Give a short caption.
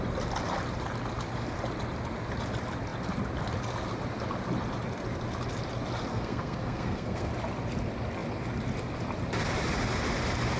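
Water lapping around a small boat, with a few faint clicks of fishing line and lure being handled.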